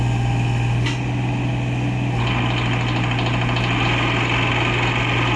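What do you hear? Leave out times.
Kubota U25-3 mini excavator's three-cylinder diesel running steadily while the hydraulics work the boom, arm and slew.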